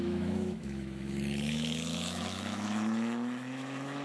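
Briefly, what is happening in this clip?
Sports car engines accelerating past.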